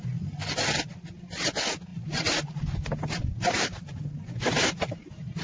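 A hand tool drawn in short rasping strokes along the top edge of a timber floor joist, six strokes at roughly one a second, over a low steady hum.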